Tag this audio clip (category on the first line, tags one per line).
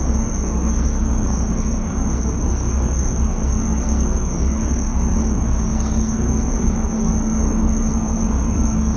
Soundscapes > Urban
field-recording
water
bay
waves
morning
barge
lapping